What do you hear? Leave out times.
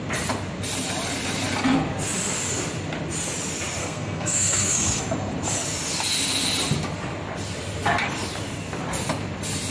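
NZ3260 pneumatic cardboard-box edge curling machine cycling: repeated short hisses of compressed air from its cylinders and valves, some with a brief high falling whistle, over a steady low hum.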